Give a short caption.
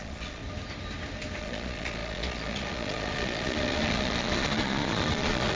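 WAP-5 electric locomotive hauling a passenger express into a station.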